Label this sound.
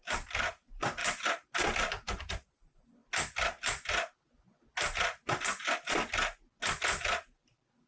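typewriter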